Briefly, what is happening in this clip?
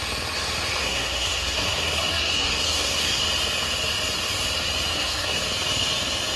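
Air-rescue helicopter running on the ground ahead of take-off: a steady turbine whine over rushing rotor and engine noise.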